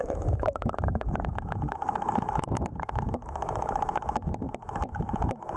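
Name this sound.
stream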